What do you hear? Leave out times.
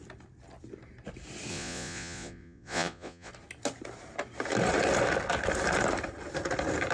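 Packaging being handled and opened.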